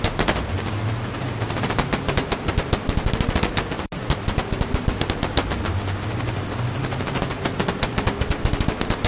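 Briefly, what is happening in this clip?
Black house bat (Hypsugo alaschanicus) calls, heard as rapid trains of sharp clicks.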